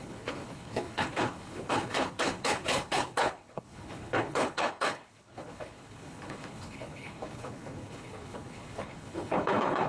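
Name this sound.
hammer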